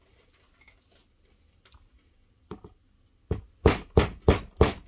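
A small hammer tapping the end of a pick to drive the small gas tube pin into an AR-15 gas block. Two light taps come about halfway through, then sharp, even strikes about three a second over the last two seconds.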